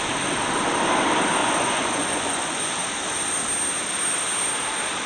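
Airbus A320's jet engines running at taxi power as the airliner rolls along the taxiway: a steady rushing noise with a thin, high-pitched whine over it.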